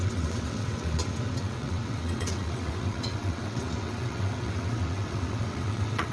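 A steady low kitchen hum under ginger slices heating in oil in a nonstick frying pan, with a few light clicks of a spatula against the pan.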